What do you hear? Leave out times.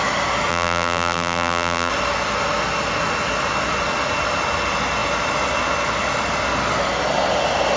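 Handheld hair dryer running steadily: an even rush of blown air with a faint, steady high tone.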